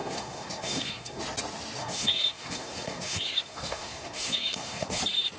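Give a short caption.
Automatic paper box forming machine running.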